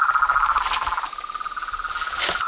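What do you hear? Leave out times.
Night chorus of frogs and toads: a loud, continuous pulsing trill over a steady high-pitched buzz.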